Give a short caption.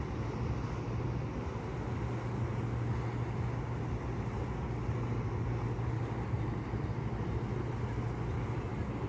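Steady low engine drone of a river passenger boat under way, with the rush of water and wind.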